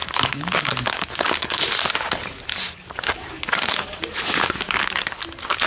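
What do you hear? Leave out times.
Crinkly plastic bag rustling and crackling irregularly as a dog noses around with its head pushed inside it.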